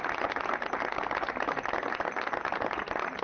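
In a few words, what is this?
applause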